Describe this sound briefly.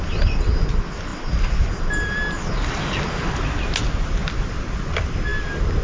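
Birds calling: several short, level whistled notes and a few brief chirps, over a steady low rumble.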